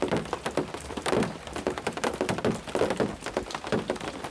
Weipertshausener Straße, Münsing, Deutschland - Rain in the backyard, Muensing - dripping on engine hood
Rain in the backyard, Muensing - dripping on engine hood [I used the Hi-MD-recorder Sony MZ-NH900 with external microphone Beyerdynamic MCE 82]